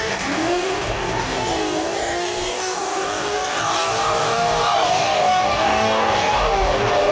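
Two drag-racing cars accelerating hard down the strip, engine pitch climbing through each gear and dropping back at the shifts, then rising more slowly at high speed.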